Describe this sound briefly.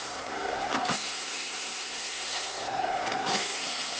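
Cordless electric screwdriver running as it backs out chassis screws.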